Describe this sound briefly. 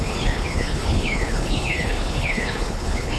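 Outdoor forest ambience: a steady high insect drone, with three runs of short, quickly falling chirps from birds.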